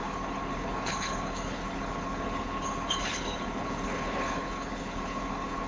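Heavy industrial machinery running with a steady drone and a constant high whine. A couple of faint clinks sound about one and three seconds in.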